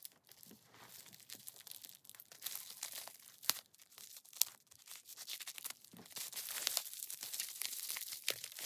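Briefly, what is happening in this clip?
Plastic bubble wrap being pulled open by hand, crinkling and tearing in irregular sharp crackles.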